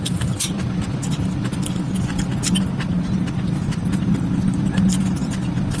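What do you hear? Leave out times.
Eating sounds at a table: a spoon clinking on a ceramic plate and a mug set down now and then, as a few sharp clicks over a steady low hum.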